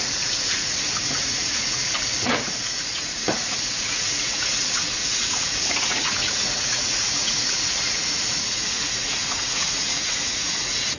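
Kitchen tap running steadily into a sink of dishes, the water splashing as a sponge is rinsed under the stream. Two brief knocks come about two and a half and three and a half seconds in, and the running water stops abruptly near the end.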